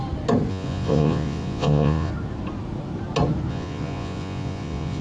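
Chairlift haul rope and grips clacking over the tower sheaves: about five sharp, briefly ringing metallic clacks at irregular spacing in the first three and a half seconds, over a steady low rumble of the lift running.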